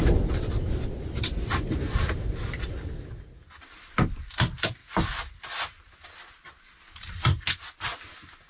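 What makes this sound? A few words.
mats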